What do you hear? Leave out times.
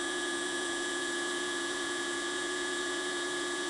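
Small electric power tool motor running at a steady high speed.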